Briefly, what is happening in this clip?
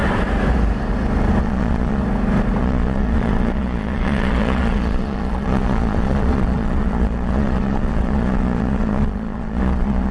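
Road and engine noise inside a moving car's cabin at highway speed, played back at double speed: a steady drone with a low hum, swelling briefly a few times.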